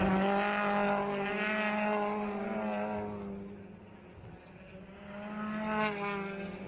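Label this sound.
race car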